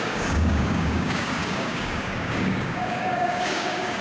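Ice hockey play in an indoor rink: skates and sticks on the ice, with a low, heavy thud about half a second in, as of a body or puck hitting the boards.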